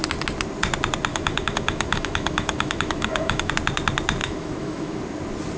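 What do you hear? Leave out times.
Sustained fast typing on an AKKO ACR Pro Alice Plus mechanical keyboard with stock Akko Crystal linear switches, a PC plate, gasket mounting and ASA keycaps.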